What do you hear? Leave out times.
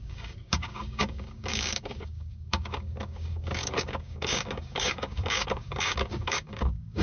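Ratcheting wrench clicking in short runs, with metal scraping, as cable lugs are tightened onto the battery terminals.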